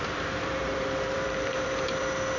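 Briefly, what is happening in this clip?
The electric motor and belt drive of an automaton mechanism running steadily: a constant hum with a steady whine, and scattered clicks and knocks from the linkage rods and gears.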